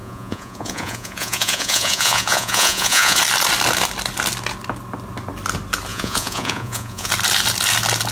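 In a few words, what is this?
trading cards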